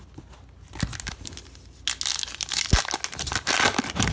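Foil wrapper of a trading-card pack being torn open and crinkled, quiet handling at first and loud from about two seconds in, with a short knock about three seconds in.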